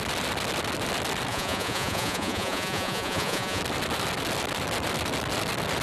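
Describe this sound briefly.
Wind rushing over a phone's microphone held out the window of a moving vehicle, mixed with tyre and road noise.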